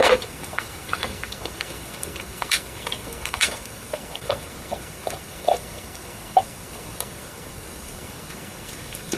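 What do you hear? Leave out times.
Pots, spoons and tin cans clinking and knocking in a boat's galley, a sharp knock or two at a time with pauses between.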